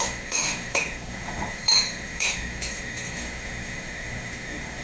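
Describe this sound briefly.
Metal spoon clinking and scraping against a glass soup bowl in scattered sharp taps.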